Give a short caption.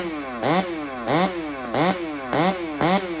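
Chainsaw revved over and over.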